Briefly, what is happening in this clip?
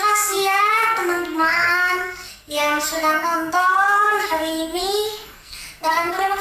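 A young boy singing unaccompanied in three drawn-out, wavering phrases.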